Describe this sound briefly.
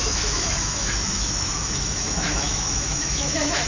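Insects in the trees keeping up a steady, high-pitched chirring drone over faint outdoor background noise.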